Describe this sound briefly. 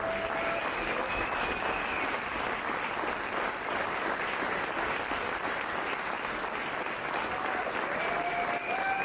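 Audience applauding steadily.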